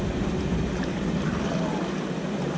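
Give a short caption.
Vehicle engine idling steadily, a low continuous drone.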